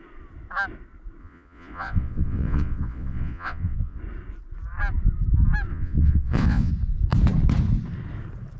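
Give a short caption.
Goose honking.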